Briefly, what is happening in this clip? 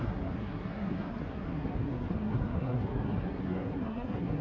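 Wind buffeting the camera's microphone, a steady low rumble.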